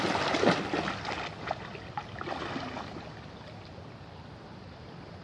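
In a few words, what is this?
water splashing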